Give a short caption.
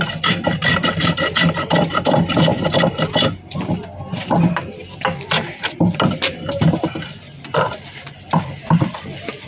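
Wooden hand plane shaving a wooden mallet handle.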